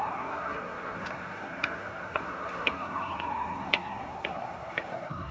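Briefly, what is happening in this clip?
An emergency-vehicle siren wailing.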